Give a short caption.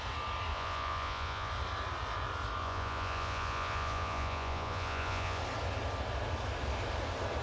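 Jet airliner engines spooling up for takeoff.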